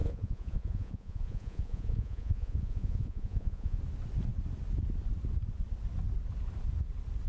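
Wind buffeting the microphone on an open boat: a loud, uneven low rumble that gusts up and down throughout.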